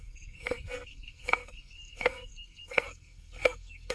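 Kitchen knife chopping leafy herbs on a cutting board, each blade striking the board in a sharp knock, about one every 0.7 seconds.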